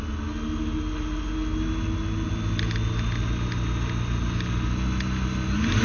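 A drone's electric motors whirring steadily at low power with the craft at the ground, then rising in pitch and getting louder about five and a half seconds in as it lifts off.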